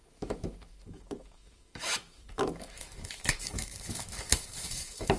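Plastic wrapping being torn off a sealed trading-card box and crinkled, with clicks and taps from handling the cardboard box. It starts about half a second in, with a loud tearing rush about two seconds in.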